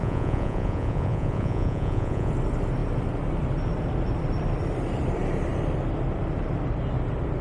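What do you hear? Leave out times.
Steady low rumble of vehicle and traffic noise, heard while travelling along a city street.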